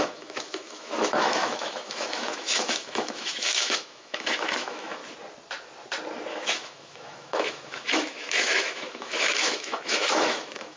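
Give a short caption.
Cardboard box being handled and pried open by hand.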